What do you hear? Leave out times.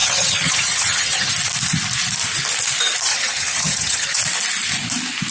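Paniyaram batter sizzling in oil and ghee in a paniyaram pan, with a spoon clicking and scraping against the pan as the paniyarams are turned.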